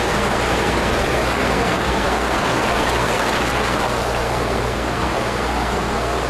頭城鎮外澳里, Yilan County - sound of the waves
In the beach, There are boats on the distant sea, Hot weather, sound of the waves
Zoom H6 MS+ Rode NT4
Yilan County, Taiwan, 29 July 2014, 15:01